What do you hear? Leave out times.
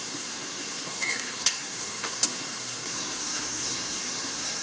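Hex key working the socket head cap screws of a centrifuge's metal bowl lid as they are loosened: a handful of short metallic clicks and clinks over a steady background hum.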